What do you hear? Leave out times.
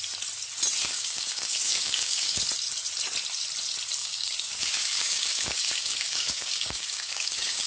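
Boiled baby potatoes frying in hot mustard oil in a steel kadai: a loud sizzle starts suddenly as the first potato drops in and carries on, with occasional knocks against the pan.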